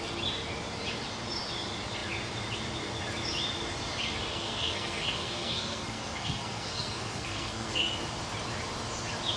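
Wild birds chirping faintly, many short high calls scattered throughout, over a steady low background hiss and a faint hum.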